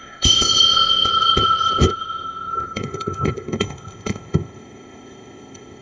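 Small metal bell in a wooden bell tower rung by pulling its rope: one loud clang that rings on, fading over about two and a half seconds, followed by several lighter knocks and clinks.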